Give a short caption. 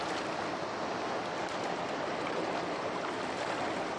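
Steady rush of river water flowing below a lock and dam, an even hiss that holds at one level throughout.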